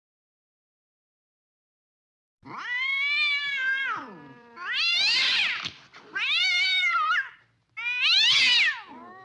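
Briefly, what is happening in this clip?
Cats yowling in a fight.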